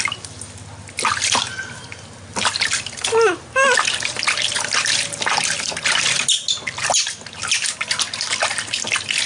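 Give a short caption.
Water splashing and sloshing in a plastic tub as a hand scoops it over a baby monkey being bathed, in many short splashes.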